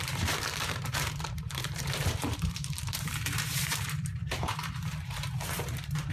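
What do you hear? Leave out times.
Plastic shrink wrap crinkling and crackling in irregular bursts as it is handled and pulled off a large scrapbook paper pad.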